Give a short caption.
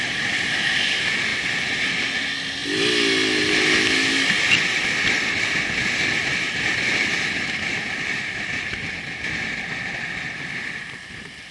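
Motorcycle riding along a rough road: steady wind and road noise over the engine.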